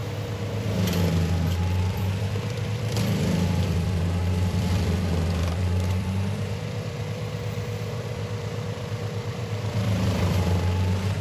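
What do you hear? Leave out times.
DEUTZ-FAHR tractor's diesel engine running hard to drive an FAE UMM/DT 225 forestry mulcher, whose rotor chews through the branches of a felled avocado tree. The engine note sags and recovers several times as the rotor bites into wood, with a few sharp cracks of wood being smashed.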